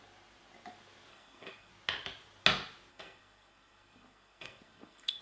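Beer being sipped and swallowed from glasses: a few short, soft sounds with quiet between, the clearest about two and a half seconds in.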